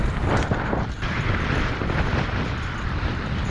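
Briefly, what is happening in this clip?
Wind rushing over the mic, with a mountain bike's tyres rattling and crunching over loose gravel on a fast descent.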